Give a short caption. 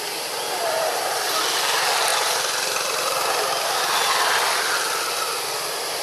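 Outdoor background ambience.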